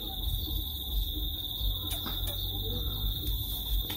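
A steady high-pitched whine over a low rumble on the microphone, with a couple of faint clicks about two seconds in.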